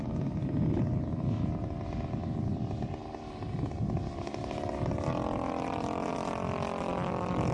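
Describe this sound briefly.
Yak-54 aerobatic airplane's engine and propeller droning overhead. The engine note sweeps down and up several times as the plane manoeuvres.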